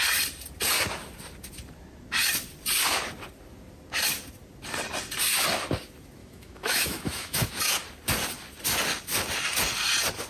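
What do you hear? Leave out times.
Compact snow shovel digging into and scraping through packed snow.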